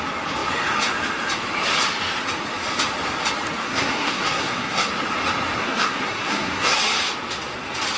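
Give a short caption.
Container freight wagons rolling past on the rails.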